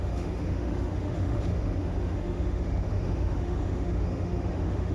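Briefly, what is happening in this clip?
Steady low drone of a ship's running machinery heard inside the wheelhouse, several even hum tones.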